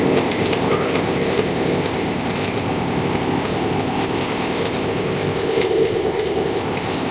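Airliner cabin noise as a Delta Airbus rolls on the ground after landing: a steady rumble of the wheels and airframe under the jet engines' whine. The whine holds one pitch and drops slightly about one and a half seconds in.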